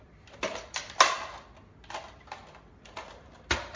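Plastic clacks and clicks of a Nerf blaster being worked: a run of about seven sharp clicks at uneven spacing, the loudest about a second in.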